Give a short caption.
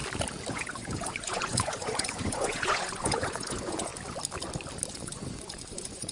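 Continuous irregular water noise, with lapping and splashing, used as the masking track of a subliminal affirmation audio.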